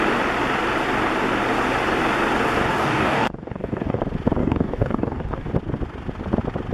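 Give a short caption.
1979 Banvil Gold Line ceiling fan with three curved metal blades running with a steady whir of motor and moving air.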